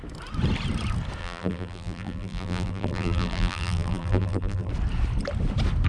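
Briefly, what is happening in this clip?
Wind buffeting the microphone over water lapping against a kayak hull.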